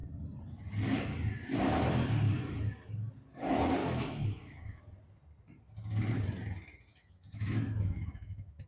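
Royal Enfield Meteor 350's single-cylinder engine idling and being revved in short throttle blips, about five times, with a pulsing idle beat between them.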